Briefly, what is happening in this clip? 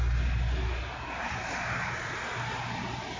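Street traffic.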